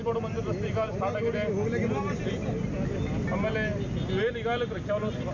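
A man speaking in Kannada, with a low, steady rumble of road traffic underneath.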